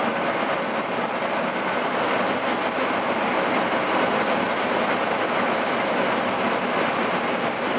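Steady tyre and road noise from a vehicle driving on a wet, slushy road.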